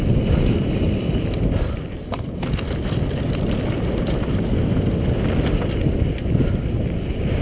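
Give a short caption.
Wind buffeting a helmet-mounted action camera on a fast downhill mountain-bike run, mixed with the bike's rattle and the tyres over rough, rocky dirt, with a few sharp knocks from bumps.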